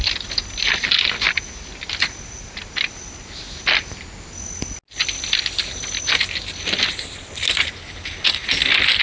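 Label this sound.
footsteps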